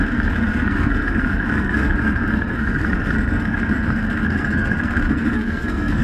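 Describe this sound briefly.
Big-tire drag car's twin-carburetor race engine idling loud and steady, heard from right above the engine.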